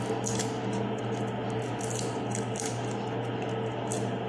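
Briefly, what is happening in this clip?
Kitchen knife scraping and picking the papery skins off garlic cloves: short, faint crackles and scrapes at irregular moments, over a steady low hum.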